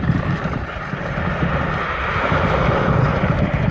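Wind buffeting the microphone in a steady, gusty rumble, over the hiss of a moving dog sled's runners on packed snow.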